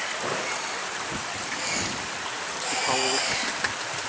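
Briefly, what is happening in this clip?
Steady rushing noise of running water.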